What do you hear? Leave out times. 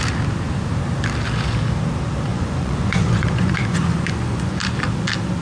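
Toy skip-loader garbage truck worked by hand on a concrete floor: a run of sharp plastic clicks and clacks, with a small stone knocking onto the concrete.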